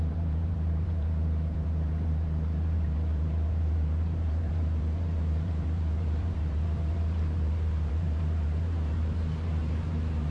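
A tour boat's motor running at a steady cruising speed: a constant low drone with water rushing along the hull. It cuts out for an instant just after the start.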